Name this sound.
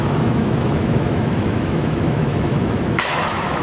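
softball bat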